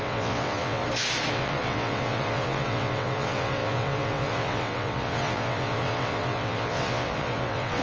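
Steady hum and rush of food-processing-line machinery, with a low drone underneath. A short, sharp hiss of air breaks through about a second in.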